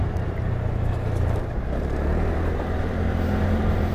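Motorbike engine running steadily while riding at road speed, a low hum, with wind and road noise rushing over the microphone.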